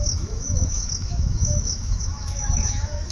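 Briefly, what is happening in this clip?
Insects trilling in a steady high-pitched chorus, with faint short bird chirps here and there.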